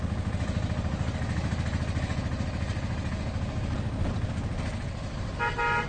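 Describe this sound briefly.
An auto-rickshaw's single-cylinder engine running steadily as the rickshaw drives through traffic, heard from the passenger seat.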